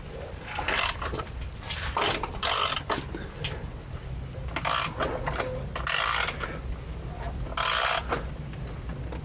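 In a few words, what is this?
ratchet wrench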